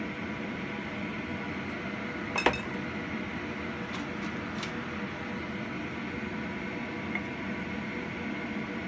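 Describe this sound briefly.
Steady kitchen hum and hiss, with a handful of sharp metallic clinks scattered through it.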